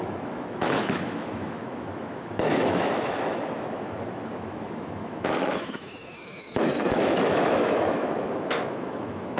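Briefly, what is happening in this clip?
Iron Man Fireworks Laser Blitz, an 18-shot 500-gram cake firework, firing its shots one after another.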